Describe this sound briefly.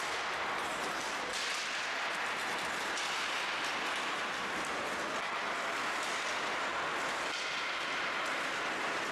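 Steady scraping hiss of ice hockey skates carving the rink surface during play, with a few faint sharper clicks.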